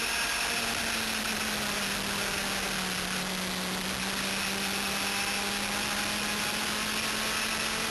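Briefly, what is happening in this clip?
Twin 100cc two-stroke engines of an enduro laydown kart running hard at racing speed, a loud, steady high engine note.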